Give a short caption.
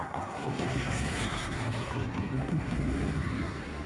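Cars driving over a railroad grade crossing close by.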